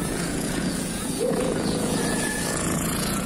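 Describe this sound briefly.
Domestic tabby kitten purring close to the microphone while she is stroked.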